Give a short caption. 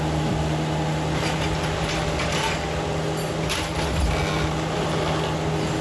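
Hyundai 55W-9A wheeled mini excavator's diesel engine running steadily under hydraulic load while it digs a trench, with scattered sharp knocks as the bucket works the soil.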